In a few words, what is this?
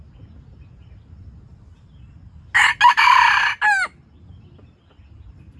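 rooster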